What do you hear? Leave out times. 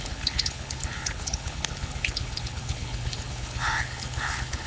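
Vegetable pakora batter frying in hot oil in a steel karahi.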